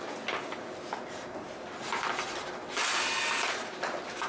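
A Sharpie marker writing on paper during signing, with a few light taps and paper handling, then two longer scratchy strokes in the second half.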